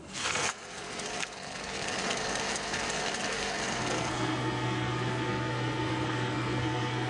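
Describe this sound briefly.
Small petrol engine of an air blower.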